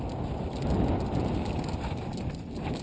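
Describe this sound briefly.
Mountain bike rolling over a rough dirt trail.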